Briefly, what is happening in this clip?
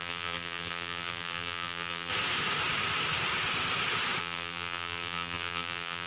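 Small natural waterfall: falling water splashing with a steady, unbroken rush.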